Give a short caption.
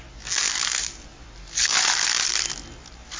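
Dried clay coating cracking and crunching as hands squeeze a soft orange-shaped ball covered in painted clay.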